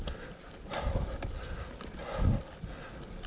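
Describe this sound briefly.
Mountain bike riding over a bumpy, leaf-covered dirt trail: tyres rolling on soil and leaves, with irregular low thuds and clattering knocks from the bike as it jolts over the bumps.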